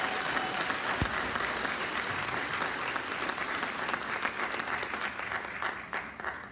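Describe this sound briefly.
Audience applauding.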